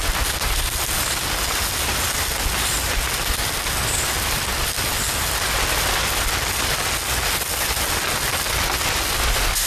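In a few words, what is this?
steak sizzling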